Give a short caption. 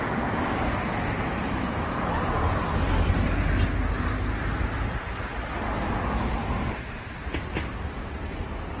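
City road traffic passing: a steady wash of tyre and engine noise.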